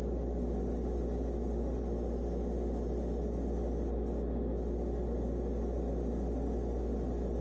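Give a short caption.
Spray booth exhaust fan running with a loud, steady low drone. Above it, the hiss of an airbrush spraying white base coat drops out briefly several times.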